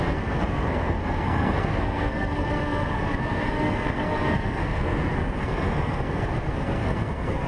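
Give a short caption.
ATV (quad) engine running at a steady cruising pace, its whine drifting slightly up and down in pitch, over a constant low rush of wind and tyres on gravel.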